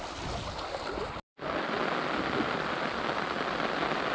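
Water gushing through a narrow gap in a small earthen channel. After an abrupt cut about one and a half seconds in, it gives way to the steady hiss of rain falling.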